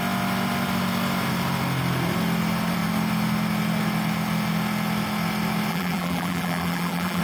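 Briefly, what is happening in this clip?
Motorcycle engine running steadily while cruising at highway speed, with wind and road noise.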